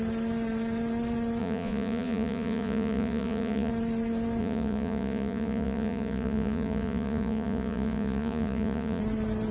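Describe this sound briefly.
Electric motors and propellers of a DJI quadcopter whining steadily in flight, heard from a camera mounted on the craft.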